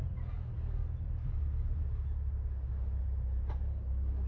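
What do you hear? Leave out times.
Semi tractor's diesel engine running steadily under load while an end-dump trailer spreads gravel from its tailgate.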